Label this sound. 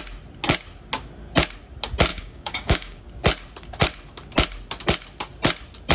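BB pistol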